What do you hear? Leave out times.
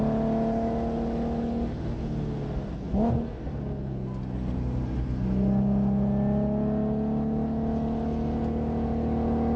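2014 Nissan 370Z's 3.7-litre V6 heard from inside the cabin, driven hard on track: engine pitch climbs under full throttle and drops several times as the car brakes and shifts for corners, with short sharp blips during the downshifts.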